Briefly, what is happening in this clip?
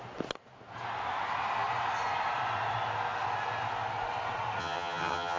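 Cricket bat striking the ball.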